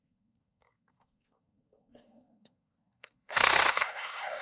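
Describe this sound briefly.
Cordless drill driving the float-bowl nut of a small-engine carburetor.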